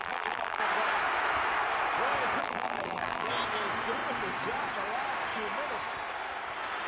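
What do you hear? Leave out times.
Basketball arena sound from a hardwood court: a ball dribbling, short high sneaker squeaks and a steady crowd hum.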